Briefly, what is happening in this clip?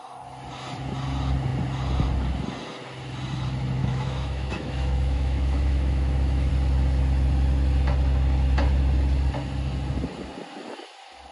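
Komatsu PC26 MR-3 mini excavator's three-cylinder Komatsu diesel engine running while the boom, arm and bucket are worked and the house slews. The engine note swells and drops back several times with the hydraulic load.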